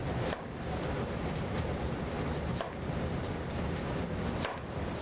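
Chef's knife slicing a red onion on a plastic cutting board: a few irregular sharp taps of the blade against the board, over a loud steady rushing background noise.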